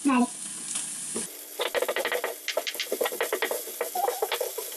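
Wooden spatula stirring pulled chicken in a sizzling frying pan: a rapid run of scrapes and taps against the pan, starting about two seconds in.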